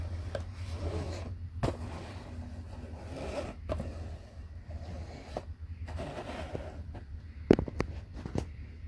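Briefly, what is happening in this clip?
Cardboard box being handled and turned over in the hands, its surface rubbing and scraping against skin, with a few sharp taps and knocks.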